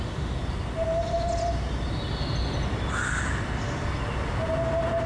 Soundscapes > Urban
An "Ambient Field Recording" very early in the morning. France in Alsace in Saint-Hippolyte. The recording was made on the balcony of the hotel room. Natural sounds and the life of the place can be heard. Occasionally, cars, motorcycles, or trucks can be heard delivering something or passing by. Overall, however, it is a quiet recording. At times, a light wind can be heard. Rode Wireless Go II Stereo Recording, two Omni Wireless Go set 50cm apart on the balcony.
ambience, morning, field-recording, general-noise, nature, ambiance, hum, city, town, alsace, soundscape, atmosphere, birds, urban, car, bird, balcony, rural, france, hotel, background-sound, ambient